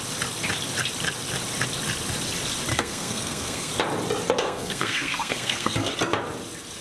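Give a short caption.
Kitchen spray tap running in a steady stream onto a red sea bream on a plastic cutting board, with water splashing as gloved hands rub and rinse the fish.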